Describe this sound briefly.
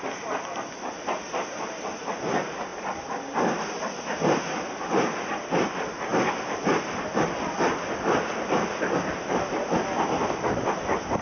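Steam locomotive working hard at the head of a passenger train.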